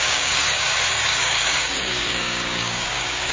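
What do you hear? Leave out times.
INGCO 1500 W corded rotary hammer drilling a hole into a concrete column with a masonry bit.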